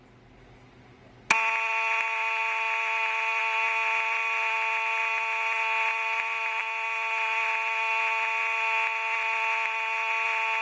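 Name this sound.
fire alarm horn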